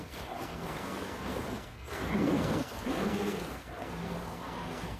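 Electric motors and drivetrains of scale RC 4x4 trucks (Axial AX10 and Traxxas TRX-4 Sport) whining as they are throttled through deep mud and water, the pitch rising and falling several times, with churning and splashing of the muddy water.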